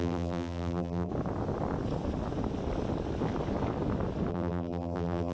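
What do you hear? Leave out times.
Wind buffeting the microphone in a steady, dense low rumble, with sea waves washing underneath.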